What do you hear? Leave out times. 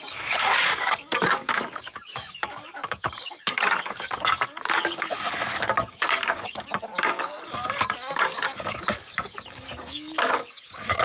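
Loose wooden boards scraping and knocking against each other as they are pulled one by one from a hut's doorway and dropped on the ground, a string of sharp wooden clacks. Chickens cluck now and then in the background.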